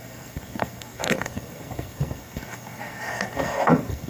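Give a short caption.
Handling noise from toys being moved about on a carpet: scattered light clicks and knocks, a couple of dull thuds.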